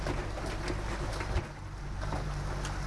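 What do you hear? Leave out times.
Yamaha 115 outboard motor running steadily at trolling speed, with wind and water rushing past the hull.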